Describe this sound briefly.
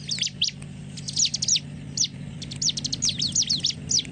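Bar-winged prinia (ciblek) singing.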